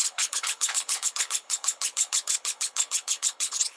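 Flat hand file rasping across a metal part clamped in a bench vise, in quick short strokes about seven or eight a second, stopping just before the end.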